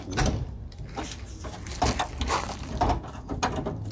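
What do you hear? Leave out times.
A Dodge pickup's chrome grille being pulled and wiggled by hand, knocking and rattling against its mounts in several separate clunks.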